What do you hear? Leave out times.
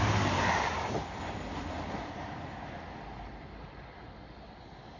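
TransPennine Express passenger train running past along the station platform.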